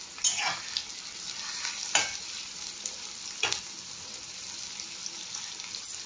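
Chopped onions sizzling steadily in hot oil in an aluminium kadai, with three short sharp sounds spaced about a second and a half apart.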